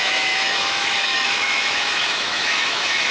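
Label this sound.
rotisserie motor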